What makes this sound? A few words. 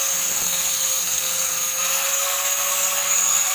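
angle grinder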